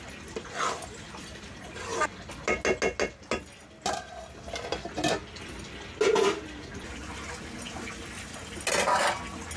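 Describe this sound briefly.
Metal spatula scraping and knocking against an iron kadai as a cabbage and potato curry is stirred, with a quick run of clatters early on and a couple of louder knocks.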